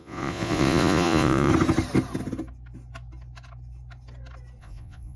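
Vitek electric hand mixer whipping egg whites in a stainless steel bowl, loud, with the beaters rattling fast against the bowl, for about two and a half seconds. It then drops to a low hum with faint scattered clicks.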